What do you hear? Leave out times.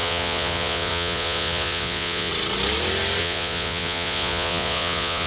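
Honda GX35 four-stroke engine of a multi-tool running at working throttle, driving a pole hedge trimmer attachment against vines.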